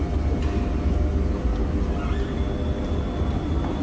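A steady low rumble from the Star Ferry's engine running while berthed, with faint steady whining tones over it.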